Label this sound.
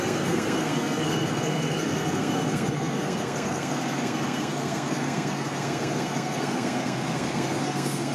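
fire engine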